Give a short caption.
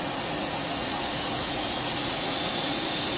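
High-speed air-turbine dental handpiece with a round bur running against a typodont tooth as the access cavity is widened, a high hissing whine whose pitch rises and falls under load.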